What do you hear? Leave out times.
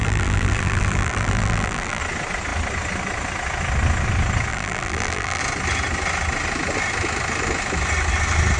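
2007 TUG MA50 baggage tractor's engine running just after starting.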